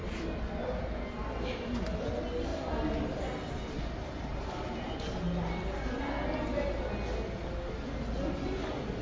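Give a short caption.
Indistinct background chatter of several people, with footsteps clicking on stone paving.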